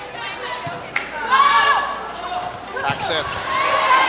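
Volleyball rally in an indoor arena: a sharp ball strike about a second in and more hits around three seconds, with shouted calls from players or the crowd over a steady crowd hubbub.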